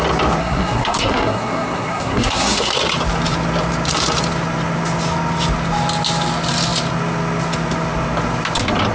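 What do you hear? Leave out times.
Rummaging through a refrigerator: jars and food containers clinking and clattering against glass shelves, with rustling in between, over a steady low hum.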